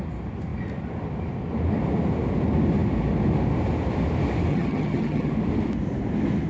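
Running noise of an electric commuter train heard from inside the car: a steady rumble of wheels on rail and motors, getting louder about one and a half seconds in.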